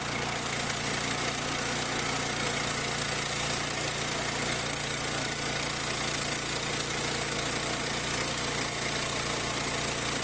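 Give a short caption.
Woodland Mills HM122 portable bandsaw mill running steadily under load, its gas engine driving the band blade through a log.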